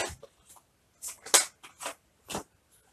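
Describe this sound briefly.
Tarot cards being handled: about six short, soft swishes and taps as cards are drawn from the deck and one is laid down on the cloth-covered table.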